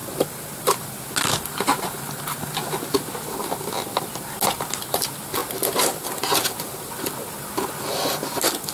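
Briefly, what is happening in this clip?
Paper being handled, cut with scissors and pressed down by hand: scattered light taps, clicks and rustles.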